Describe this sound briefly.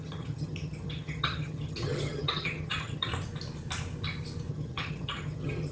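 A cat lapping and eating wet cat food thinned with water into a runny paste.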